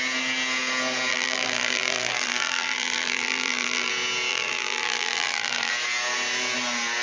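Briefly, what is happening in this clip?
Corded angle grinder running steadily while cutting a sheet of Lexan polycarbonate, a steady motor whine with a hiss from the cut.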